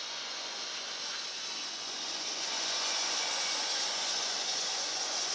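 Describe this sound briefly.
Boeing 747-400's four jet engines on landing: a roar that grows steadily as the airliner comes in and touches down, with a high whine gliding down in pitch along the way.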